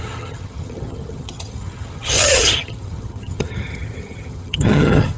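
A quiet pause broken by two short breaths, one about two and a half seconds in and a stronger one near the end, with a faint mouth click between them.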